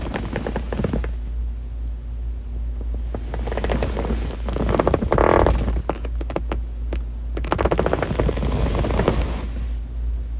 Sound effects > Vehicles
Leather Car Seat 2
Leather seat in a Jeep Wrangler Sahara. Sound of someone sitting in the chair, and movement in the chair.
auto, automobile, car, chair, interior, leather, seat